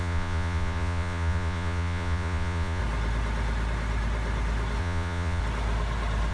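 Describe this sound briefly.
Mack R600 truck's diesel engine idling steadily, heard from inside the cab as an unchanging low hum.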